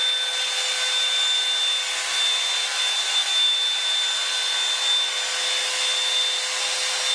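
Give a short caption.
Revlon One-Step blow dryer brush running continuously: a loud, even rush of hot air with a steady high whine.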